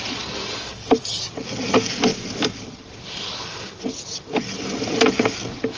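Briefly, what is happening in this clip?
Sewer inspection camera being pushed down a drain pipe: irregular clicks, knocks and scrapes as the push cable is fed and the camera head bumps along the pipe.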